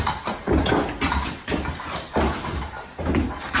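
Footsteps of a person walking across a bare, unfinished floor: an uneven run of dull thuds and scuffs.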